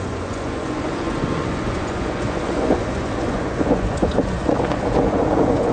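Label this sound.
ice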